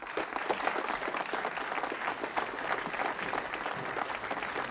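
Audience applauding, many hands clapping together at the end of a speech.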